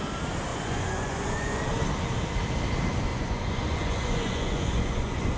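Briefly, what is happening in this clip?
Sodi RSX rental kart at speed, heard from on board: a steady whining drive note whose pitch rises and falls again and again as the kart speeds up and slows through the corners, with a few short higher squeals.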